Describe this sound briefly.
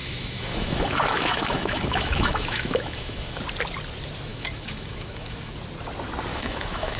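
Spinning reel on a feeder rod wound in several short spells of whirring.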